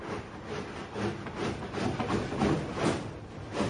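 Rustling and handling of a nylon hiking backpack as it is packed from the top, in a run of short, irregular scrapes and rustles.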